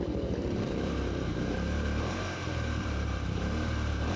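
Bristol 400cc motorcycle's air-cooled single-cylinder engine revved up from idle about a second in, held at raised revs, then dropping back near the end. The revs are raised to test the charging system's output.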